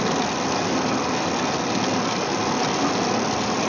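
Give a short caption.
Steady din of a busy exhibition hall, with the engine-like running sound of radio-controlled model construction vehicles at work.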